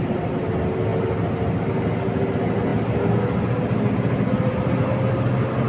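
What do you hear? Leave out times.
Engine of a PAZ 32054 bus, converted to run on gas, heard from inside the cabin. It idles.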